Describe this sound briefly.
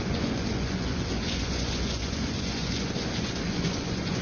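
Steady rain falling outside, heard through an open doorway as an even, constant hiss.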